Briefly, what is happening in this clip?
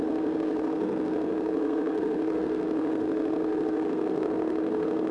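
Loud, steady mechanical drone of shop machinery, an unchanging hum.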